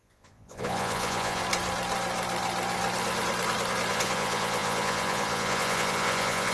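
Riccar BL3800 household sewing machine starting up about a second in and running steadily at an even speed, test-sewing a special pattern stitch. The stitches are forming properly, showing the machine works again after repair.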